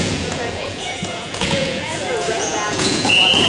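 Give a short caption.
Rubber dodgeballs thudding and bouncing on a hardwood gym floor, with a few sharp hits, over players' voices in the gym.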